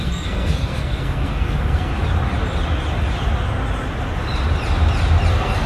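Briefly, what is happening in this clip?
City street ambience.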